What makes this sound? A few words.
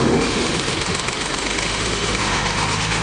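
bulldozer engine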